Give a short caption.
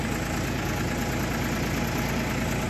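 Tractor diesel engine running steadily at a constant speed, heard close up.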